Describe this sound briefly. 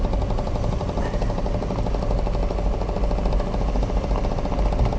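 Model twin-cylinder marine steam engine running steadily with a fast, even beat while its feed pump works, feeding water into the boiler.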